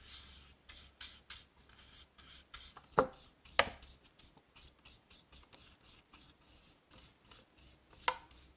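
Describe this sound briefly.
A stiff, large round paintbrush scrubbing and sweeping flakes of gold gilded leafing across a glued cardstock panel, in quick, repeated, rasping strokes.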